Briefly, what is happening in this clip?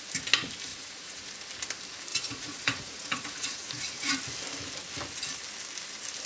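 Potato-and-cheese sandwiches sizzling steadily in a margarine-greased ribbed grill pan over medium heat.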